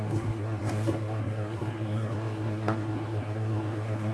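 Silicone spatula stirring and scraping a dry chicken-and-vegetable filling in a nonstick wok, with a few faint ticks, over a steady low hum.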